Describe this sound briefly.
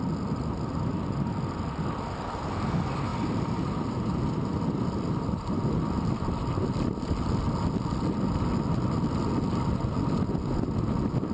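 Wind buffeting and road rumble picked up by a handlebar-mounted GoPro Hero 2 in its housing as the bicycle rolls along asphalt.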